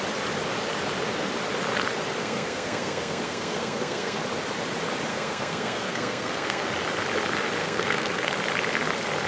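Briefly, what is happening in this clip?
Steady rush of a nearby stream, with hot water poured from an enamel pot splashing into enamel mugs.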